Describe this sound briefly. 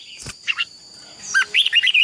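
Red-whiskered bulbul singing in competition.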